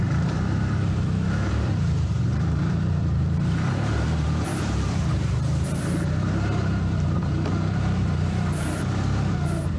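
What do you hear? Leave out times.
CFMoto CForce 1000 ATV's V-twin engine running while riding, its revs rising and falling throughout, with brief lulls a few times.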